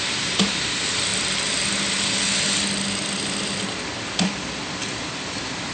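Jack industrial lockstitch sewing machine stitching in spurts with a steady hum, with three sharp clicks as it stops and starts.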